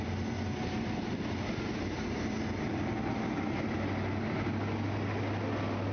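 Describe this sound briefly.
GWR High Speed Train (InterCity 125) with Class 43 diesel power cars pulling away from the platform: a steady, deep engine drone with the coaches rolling past.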